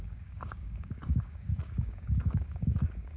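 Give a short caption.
Footsteps crunching on a rocky dirt trail at walking pace.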